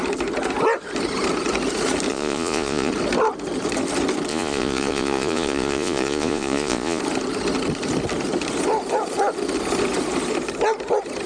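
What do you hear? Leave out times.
RC car's drivetrain running as it drives over leaf-covered dirt, heard from on the car, a steady whirring noise that cuts out briefly several times. Dogs chasing it yip and bark now and then.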